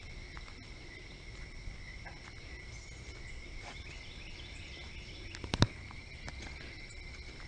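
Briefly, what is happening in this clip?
Steady chorus of insects, a continuous high trill at two pitches, over a low rumble.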